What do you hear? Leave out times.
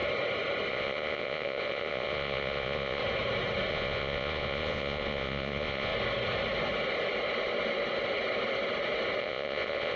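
Steady road noise and hiss inside a moving vehicle's cabin at highway speed, with a low rumble that comes and goes.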